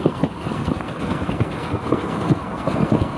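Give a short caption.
Gusty wind rushing over the microphone, with many irregular sharp taps scattered through it.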